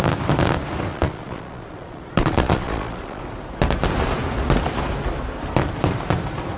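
Large starmine firework barrage: aerial shells bursting in rapid volleys of sharp booms, in clusters separated by short lulls, with a dense run at the start and another near the end.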